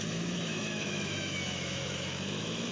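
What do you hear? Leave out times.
Massey Ferguson 241 DI tractor's three-cylinder diesel engine working under heavy load, hauling a trailer heaped with soil through soft, churned ground.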